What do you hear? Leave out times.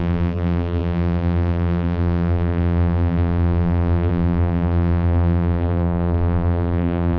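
Wind rushing over a wingsuit-mounted camera's microphone during a wingsuit flight at speed: a loud, steady, deep rush that never lets up.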